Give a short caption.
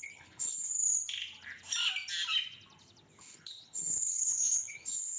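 Cucak keling bird singing.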